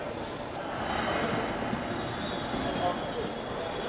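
JFK AirTrain passing on its elevated track, a rumble that swells about a second in, with a steady high whine joining it some seconds later.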